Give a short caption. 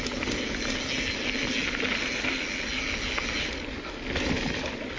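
Mountain bike riding fast down a loose-gravel trail: tyres crunching and rumbling over gravel and rock, the bike rattling, and wind buffeting the microphone, with a steady buzz underneath and a few brief lulls.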